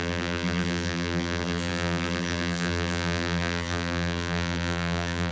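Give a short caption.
Loaded freight cars of a unit train rolling past close by: a steady rumble and clatter of steel wheels on rail.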